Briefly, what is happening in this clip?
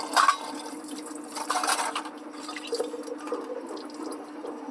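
Dishwashing in a kitchen sink: water running from the tap while stainless steel plates, bowls and tumblers are scrubbed and handled, with frequent clinks and clatters of metal on metal.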